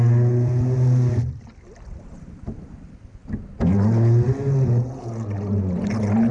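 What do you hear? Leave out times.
Remote-control fishing boat's motor running hard on the water, its pitch rising and falling as the throttle changes, with water spraying off the hull.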